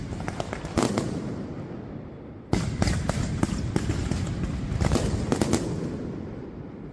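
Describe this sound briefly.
Fireworks display: a dense barrage of rapid bangs and crackling that comes in waves.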